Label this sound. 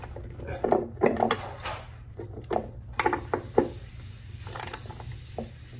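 ratchet wrench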